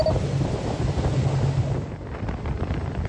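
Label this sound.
wind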